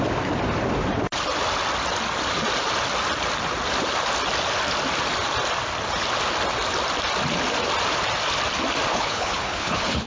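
Small waves lapping on a pebble beach at the edge of a loch: a steady wash of water that swells and eases every second or two.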